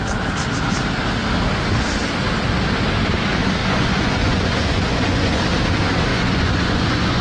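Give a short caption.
Steady, loud rush of a waterfall heard close up, with spray and moving air blowing on the microphone, slowly getting louder as the walk goes on.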